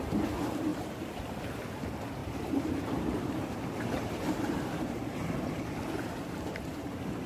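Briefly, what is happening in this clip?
Sea waves washing and splashing against shore rocks, a steady surging wash with small swells now and then.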